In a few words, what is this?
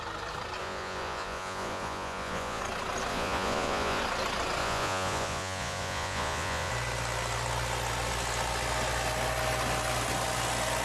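tractor engine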